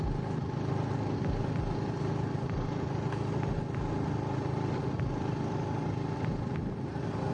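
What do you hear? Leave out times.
Motorcycle engine running steadily while the bike is ridden along at a constant pace, heard from on board with road noise.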